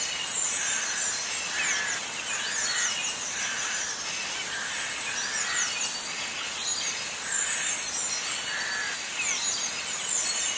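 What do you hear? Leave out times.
Birds chirping, short calls repeating over and over above a steady background hiss.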